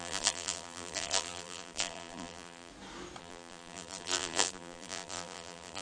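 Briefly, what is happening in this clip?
Thin card being folded and pressed by hand: irregular light crinkles, clicks and taps as the scored flaps of a small box are folded in and stuck down with tape.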